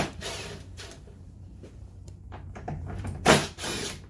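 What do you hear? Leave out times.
Clicks and knocks of tools and plastic parts being handled at a scooter's plastic handlebar cover.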